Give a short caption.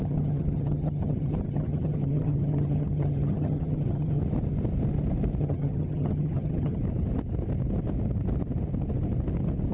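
Indian motorcycle's V-twin engine running steadily at road speed, under heavy wind rumble on the microphone.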